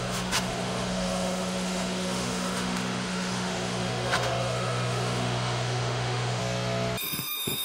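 A faint steady electrical hum, with a few light taps and rustles near the start and once about halfway through as the carpet is handled. Near the end the hum cuts off and is replaced by faint, thin, steady high tones.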